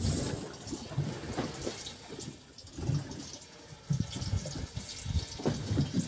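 Water sloshing against the hull of a small fishing boat in irregular splashes.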